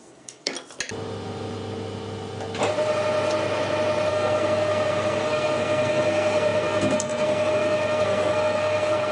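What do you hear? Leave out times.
Metal lathe: light clicks and knocks as a bronze plug is clamped in the three-jaw chuck.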